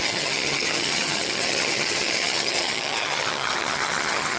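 Shallow brook running over a gravel and stone bed, a steady rushing of water.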